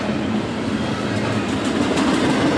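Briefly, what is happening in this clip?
A long freight train's cars rolling past, a steady rumble with wheels clicking over the rail joints.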